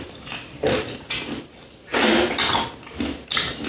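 Close-up eating sounds of a person eating rice and chicken curry by hand: wet chewing and mouth smacking with squelches of the hand in the curry, in a handful of irregular bursts, the loudest a little past the middle.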